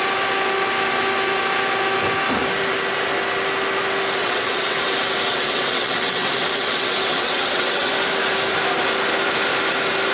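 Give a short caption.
KTAS 4060 beam straightening machine running as a welded H-beam feeds through its straightening rollers: a steady mechanical hum with a constant whine and several higher whines.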